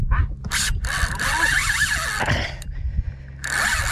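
Penn 4000 spinning reel working under load against a hooked fish, a steady gear-and-line whirr in two long stretches with short breaks about half a second in and about two and a half seconds in.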